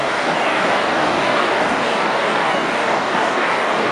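Steady, loud hiss with no changes, like a constant noise floor on the recording; no speech.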